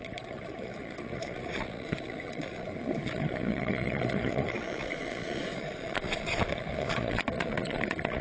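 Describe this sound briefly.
Muffled underwater sound picked up through a GoPro housing.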